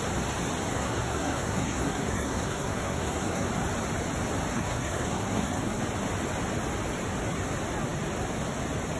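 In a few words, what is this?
waterfall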